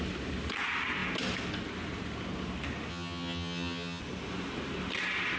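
DSG-390B hot-air paper laminating machine running with a steady low hum. Twice, about four seconds apart, a brief swish is followed about half a second later by a sharp snap.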